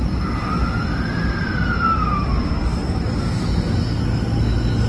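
JR 209-series electric commuter train pulling away from a station platform. Its traction equipment gives a whine that glides up and back down in pitch, then fainter higher tones rise as it gathers speed, over a low hum.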